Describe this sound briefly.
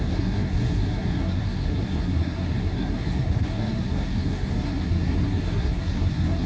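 Steady low rumble inside a car's cabin, with the engine idling while the car sits stopped.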